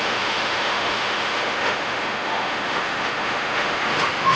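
Pro stock pulling tractor's turbocharged diesel engine running loud and steady at the start line while hooked to the sled. The sound cuts off suddenly near the end.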